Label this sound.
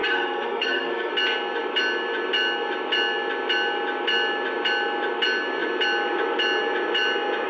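model train bell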